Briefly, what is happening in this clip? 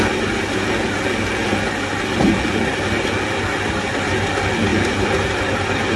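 Fully automatic coffee machine brewing. Its pump runs with a steady low hum as coffee dispenses into the glass.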